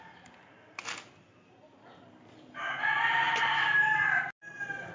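A rooster crowing once, one long call of about a second and a half, the loudest sound here, cut off abruptly at its end.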